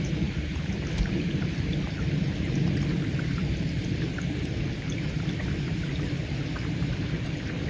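Steady low rushing noise, with a few faint ticks scattered through it.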